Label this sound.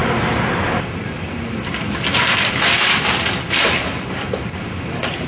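footsteps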